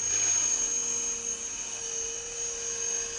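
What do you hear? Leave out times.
Gaui X3 electric radio-controlled helicopter flying: a steady high motor whine with a lower rotor hum.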